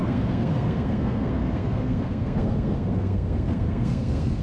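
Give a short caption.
Tram No. 47, a 1906 double-decker, rolling along its track, heard from its roof: a steady running rumble of the wheels on the rails.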